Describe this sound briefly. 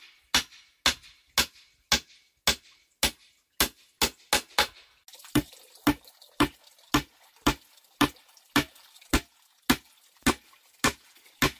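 Claw hammer driving nails into thick wooden planks.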